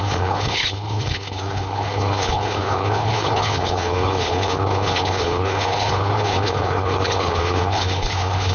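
Backpack brush cutter engine running at high speed, its pitch wavering as the spinning blade cuts through grass and woody saplings. A few sharp knocks in the first few seconds.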